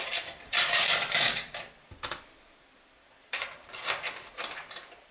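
Metal sink mounting clips sliding along the channel under a sink's rim, scraping and clicking in two spells of about a second each, with one sharp click between them.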